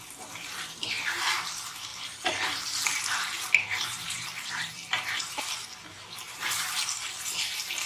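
Wooden spatula stirring and scraping thick tomato masala in a non-stick pan, an uneven run of wet swishes with a few light clicks. The tomatoes are fried and the oil has separated from the masala.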